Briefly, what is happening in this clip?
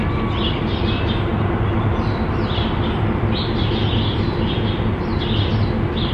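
Two KiwiRail DC-class diesel-electric locomotives idling with a steady low drone.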